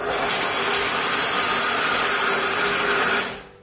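Electric mixer grinder running in one short burst, grinding fried masala in its steel jar. It starts abruptly and winds down about three and a half seconds in.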